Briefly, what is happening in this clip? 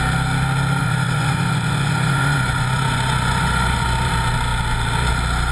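Buell 1125R's liquid-cooled V-twin engine running hard at track speed, its note rising and falling with the throttle.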